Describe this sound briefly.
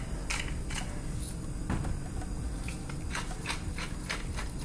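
Hand-held pepper mill being twisted over raw chicken, grinding in a fast run of sharp clicks.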